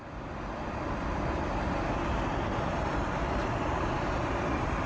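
Steady in-flight cabin noise of a Boeing 777, the even hum of engines and airflow heard from inside the cabin, fading in over about the first half-second.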